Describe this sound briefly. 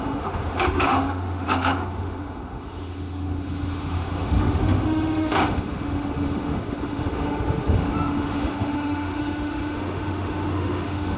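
JCB 210 tracked excavator's diesel engine running steadily under load while its bucket digs soil.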